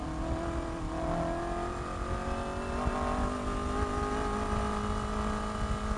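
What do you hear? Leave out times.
Open-top sports car's engine heard from the cockpit while lapping a circuit.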